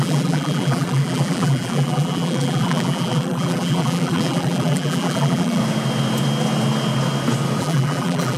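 Class 390 Pendolino electric train at the platform, starting to pull away: a steady low electrical hum with a thin high whine from its traction equipment.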